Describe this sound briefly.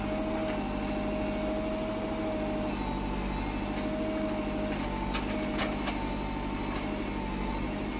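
JCB backhoe loader's diesel engine running steadily, with a higher whine over it that wavers up and down in pitch.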